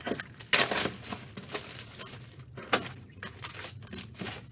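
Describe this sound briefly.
Crinkling plastic wrapping and tearing as a trading-card box is opened and its foil card pack handled, in a run of irregular rustles and rips.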